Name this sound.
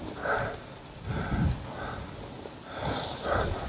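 breathing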